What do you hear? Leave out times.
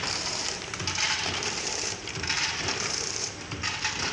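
Vertical form-fill-seal packaging machine with a four-cup volumetric filler running continuously on snack nuts. Hard nuts rattle and clatter in the filler bowl and drop through the machine in a steady, regular cycle.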